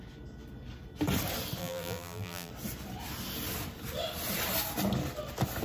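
A sharp thump about half a second in, followed by the shuffling and handling noise of a cardboard shipping box being carried and lifted.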